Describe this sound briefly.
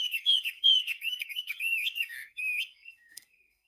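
Caged Chinese hwamei (hoạ mi) singing.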